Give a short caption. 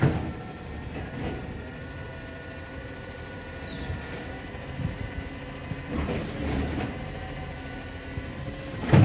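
CNG automated side-loader garbage truck collecting bins: engine running under a steady hydraulic whine.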